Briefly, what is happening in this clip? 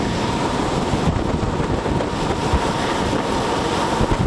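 Wind buffeting the microphone in a steady, loud rush during a fast downhill skateboard run.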